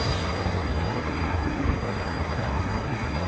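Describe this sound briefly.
Steady city road traffic noise from the streets below, a continuous low rumble of passing vehicles.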